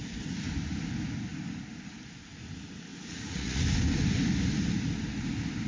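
Surf breaking and washing up a sandy beach, with wind rumbling on the microphone throughout; a wave crashes and hisses up the sand about three and a half seconds in, the loudest moment.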